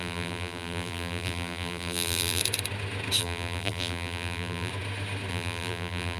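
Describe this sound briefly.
Metallic tinsel trim crinkling and rustling in the fingers as it is pressed along a skewer edge, in two short crackly spells with scattered light clicks, over a steady low hum.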